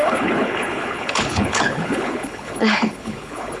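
Two quick knocks on a door, about one and a half seconds in, over a steady background wash of sea surf; a softer sound follows about three seconds in.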